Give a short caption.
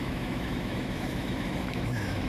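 Steady low rumble of idling diesel engines.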